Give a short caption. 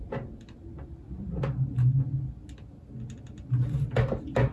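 Scattered small clicks and taps from a hot glue gun being worked by hand while gluing wool hair onto a doll's head.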